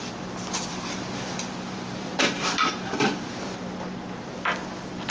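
A handful of sharp, irregular clicks and taps as a replacement laptop LCD panel is handled and set down into the laptop's open display lid, its metal-and-plastic frame knocking against the lid.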